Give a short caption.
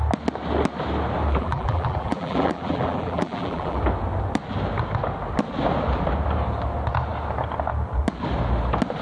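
Fireworks display: aerial shells bursting in quick succession, with many sharp bangs over a continuous low rumble.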